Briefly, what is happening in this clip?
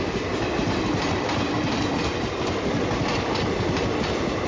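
Old ICF passenger coaches of a long express train rolling past close by: a steady, loud rumble with wheels clattering over the rail joints.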